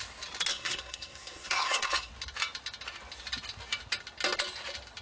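Stainless steel legs being fitted and twisted into the aluminium frame of a Snow Peak Iron Grill Table: a series of metal clinks and knocks, some ringing briefly, the loudest about two seconds in and again about four and a half seconds in.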